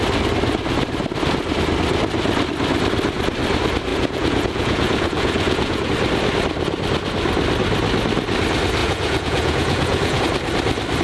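Helicopter rotor blades beating in a rapid, steady chop overhead.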